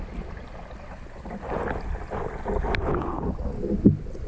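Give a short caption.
Stream current heard from a submerged camera housing.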